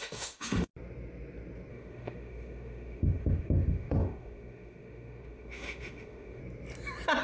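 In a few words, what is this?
cat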